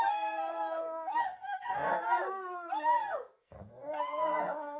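Alaskan Malamute howling and 'talking' in long, wavering calls that bend up and down in pitch, breaking off briefly about three and a half seconds in before starting again.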